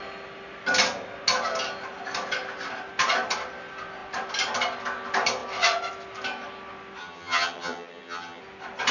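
Steel tube frame section clanking against a tubular steel buggy chassis as it is manoeuvred into place: a string of irregular sharp metal knocks, each with a short ring.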